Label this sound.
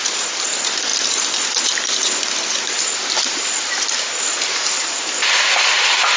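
bamboo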